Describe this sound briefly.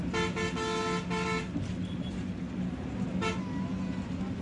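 Bus engine droning steadily, heard from inside the moving bus.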